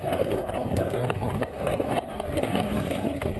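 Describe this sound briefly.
Honda ATV engine running as the quad rides along a rough dirt track, with occasional knocks and rattles from the uneven ground.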